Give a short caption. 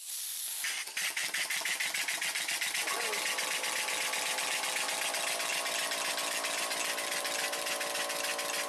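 Converted 3.5 hp Briggs & Stratton lawnmower engine running on compressed air.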